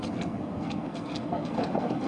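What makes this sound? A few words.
footsteps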